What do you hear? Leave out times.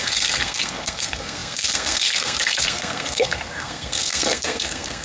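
Water poured from a plastic mug and splashed by hand over a man's arms and face while he washes, splashing and trickling onto the ground in several bursts.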